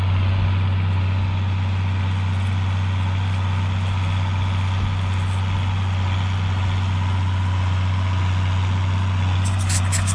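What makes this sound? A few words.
tractor engine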